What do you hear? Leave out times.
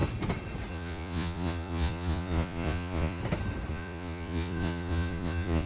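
Freight train's tank cars rolling past, steel wheels clacking over rail joints over a steady low rumble.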